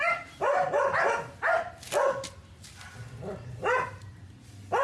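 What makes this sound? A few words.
animal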